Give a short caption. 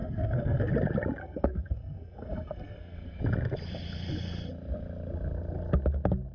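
A scuba diver breathing through a regulator, heard underwater.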